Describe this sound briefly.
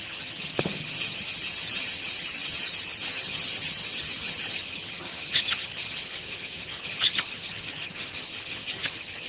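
A steady high-pitched hiss that does not change.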